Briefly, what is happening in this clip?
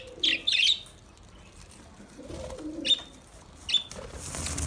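A flock of budgerigars chirping and chattering in quick, overlapping clusters of short high calls, with some lower calls underneath.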